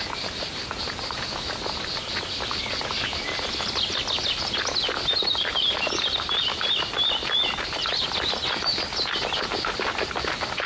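Birds chirping and trilling. From about three and a half seconds in, a horse's hooves clop steadily as a horse-drawn carriage approaches, growing louder.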